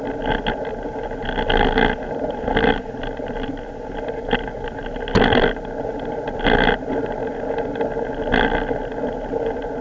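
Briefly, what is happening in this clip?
Ride noise picked up by a handlebar-mounted bicycle video recorder: a steady hum and rattle of the bike rolling on pavement.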